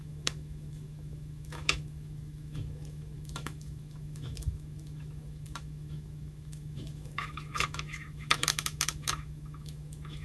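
Small plastic clicks and taps of an S.H.Figuarts Satoru Gojo action figure being handled as its faceplate and head are fitted back on: a few single clicks, then a quick run of clicks about seven and a half seconds in. A steady low hum runs underneath.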